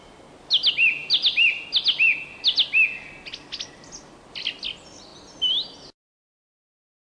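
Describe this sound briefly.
A songbird singing.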